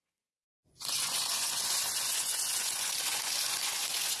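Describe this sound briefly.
A car tyre rolling over and crushing things, in three separate short takes. First a burst of cracking.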